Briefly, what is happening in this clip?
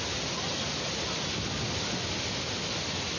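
Waterfall plunging down a rock face into its pool, heard close: a loud, steady rush of falling water.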